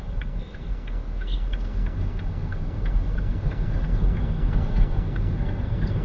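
Car driving, with engine and road rumble heard inside the cabin and the turn-signal indicator ticking steadily about three times a second.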